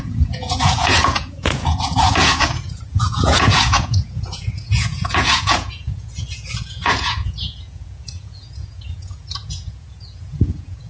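Kitchen knife slicing through a tomato and knocking on a plastic cutting board, a cut about every second, then a pause of a few seconds near the end.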